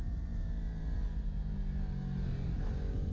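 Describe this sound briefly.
Kawasaki Ninja 400's parallel-twin engine pulling uphill, its revs rising and falling through the bends, over a heavy low rumble of wind on the microphone.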